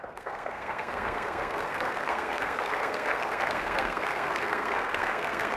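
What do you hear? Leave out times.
Audience applauding.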